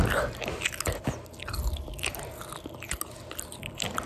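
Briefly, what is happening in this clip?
A child chewing and biting candy right up against the microphone, with irregular sharp crunches and mouth clicks and a couple of dull bumps.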